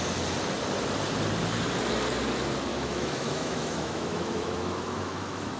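Wind blowing across the microphone: a steady rushing hiss with a low rumble that drops away about three seconds in.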